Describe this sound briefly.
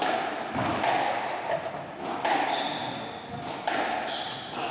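Squash rally.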